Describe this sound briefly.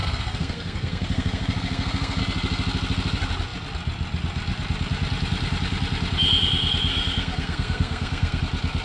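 The single-cylinder engine of an old Royal Enfield Bullet fires up suddenly and settles into an idle, a steady, even beat of exhaust pulses. It is the freshly rebuilt and newly oiled engine running after its restoration.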